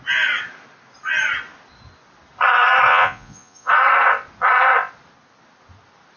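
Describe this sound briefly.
Crow cawing in harsh, repeated calls.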